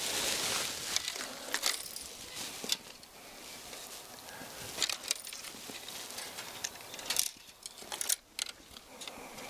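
Scattered clicks, clinks and scrapes of fishing rods and tackle being handled on rocks, with boots shifting on the stones.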